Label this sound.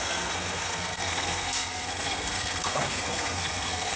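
lathe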